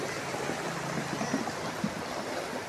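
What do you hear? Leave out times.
Floodwater rushing in a steady, unbroken wash of noise: a sudden flood bursting out of a railway tunnel under construction.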